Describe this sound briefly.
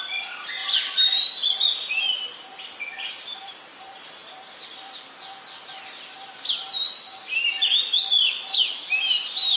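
Oriental magpie robin singing.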